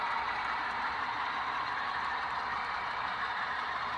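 HO-scale model coal hopper cars rolling past on model track: a steady whirring rush of small metal wheels on rail, with a few faint clicks.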